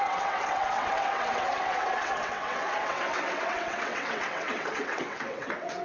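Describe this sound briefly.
Audience applauding, with voices shouting over the clapping.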